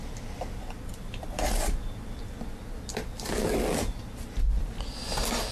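A blade slicing the packing tape on a cardboard shipping case, with the cardboard being handled: a few short scraping, tearing strokes, the longest about three and a half seconds in, and a couple of sharp clicks.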